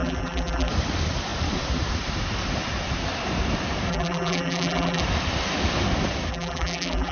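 Sea surf breaking and washing among the rocks of a narrow inlet, a steady rushing hiss that swells briefly about five and a half seconds in, with wind buffeting the microphone in low rumbling gusts.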